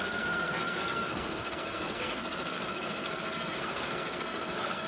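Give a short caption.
A garbage truck running beside the camera, with a steady mechanical whine that dips and rises in pitch a few times, and a few sharp bangs.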